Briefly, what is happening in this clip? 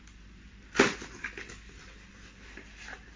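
Cardboard gift packaging being handled while a dish is unpacked.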